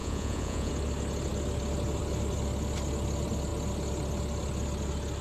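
Caterpillar 3126 inline-six diesel idling steadily, heard at the open rear engine compartment, with a deep, even drone and a steady mid-pitched whine over it.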